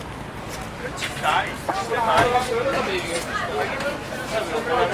L'Aquila, Piazza d'Armi - 2017-05-22 02-Mercato pzza d'Armi
Area adibita a mercato giornaliero dopo il terremoto del 2009. In precedenza era un’area militare adibita ad esercitazioni per automezzi militari.